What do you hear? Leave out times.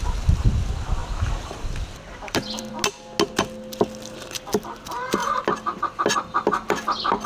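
Food being chopped with a knife on a cutting board.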